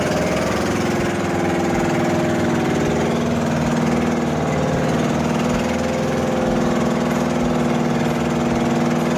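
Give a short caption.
Outrigger boat's engine running steadily at cruising speed.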